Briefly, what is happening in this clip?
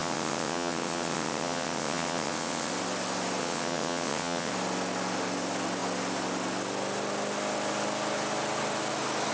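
Airboat's engine and propeller running loud and steady while under way.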